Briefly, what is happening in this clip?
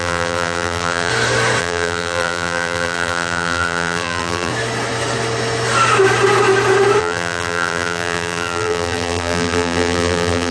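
Bandsaw running and slowly cutting through a thick, curved laminated wooden boat stem. A steady motor hum sits under a higher whine from the blade in the cut.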